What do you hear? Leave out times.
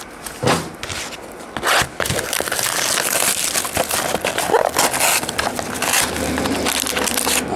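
Plastic and foil wrapping on a hobby box of trading-card packs being torn open and crumpled by hand: a long string of irregular crinkles and rustles.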